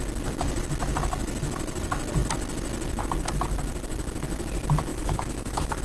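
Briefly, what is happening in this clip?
Typing on a computer keyboard: irregular, scattered key clicks with a couple of soft thumps, over a steady low background hum.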